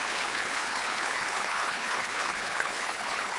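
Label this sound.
audience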